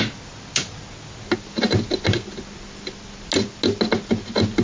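Light, irregular metallic clicks and ticks of pliers bending and wrapping a resistor lead around a turret post on a tube amp's turret board, a dozen or so small taps, more closely bunched in the second half.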